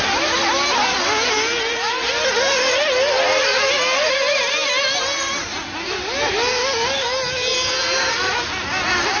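Several nitro RC off-road cars' small glow-fuel engines running at high revs together. Their pitches rise and fall as the throttles open and close around the track.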